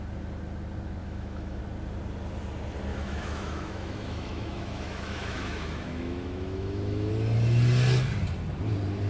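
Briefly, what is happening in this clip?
Car engine and road noise heard inside a moving car's cabin.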